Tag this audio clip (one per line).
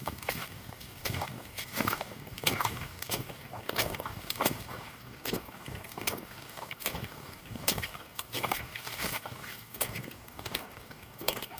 boots
field-recording
flooding
footstep
footsteps
liquid
rain-boots
step
steps
stomping
wading
walk
walking
water